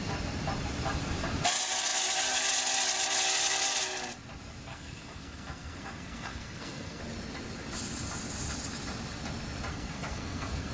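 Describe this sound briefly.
Union Pacific 844, a 4-8-4 Northern steam locomotive, and its train rolling past with a steady rumble of wheels on rail.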